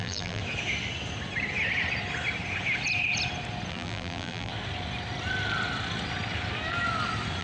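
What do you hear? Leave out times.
Birds chirping and chattering over a faint, steady low background rumble.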